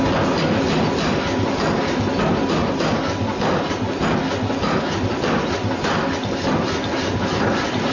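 Power hammer forging a red-hot steel hammer-head blank: a loud, steady machine clatter with rapid, irregular knocks, a few a second.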